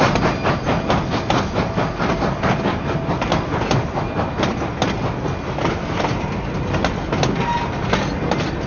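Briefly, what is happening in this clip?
Narrow-gauge steam train's cars rolling past, the wheels clicking steadily over the rail joints, fading slowly as the train draws away.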